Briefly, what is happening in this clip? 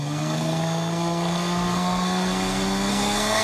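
Turbocharged RB25DET straight-six of a Nissan Stagea, heard from inside the cabin, revving under load.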